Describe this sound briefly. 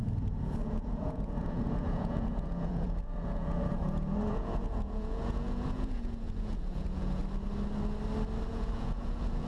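Car engine heard from inside the cabin while lapping a road course. Its pitch climbs under acceleration and falls away several times, over steady road and wind noise.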